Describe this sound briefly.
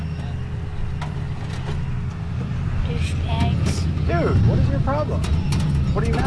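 Motor vehicle engines running nearby as a steady low rumble, with distant voices and a few sharp knocks.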